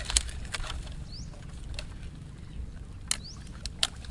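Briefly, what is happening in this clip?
Branches and dry twigs being bent and snapped by hand, with irregular sharp cracks and rustling.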